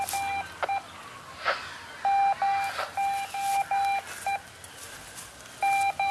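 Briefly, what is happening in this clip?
A hidden fox transmitter's tone heard through a handheld radio receiver used for direction finding.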